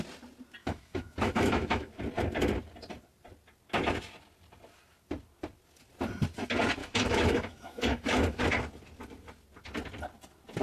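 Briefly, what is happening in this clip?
Sliding glass door of a corner shower kit being fitted into its frame: irregular knocks, clatters and scrapes as the panel and its rollers are worked into the track.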